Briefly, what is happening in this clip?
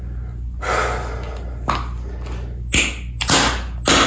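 Metal-plated tap shoes striking a concrete floor.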